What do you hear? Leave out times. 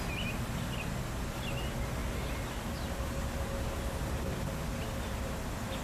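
Outdoor ambience.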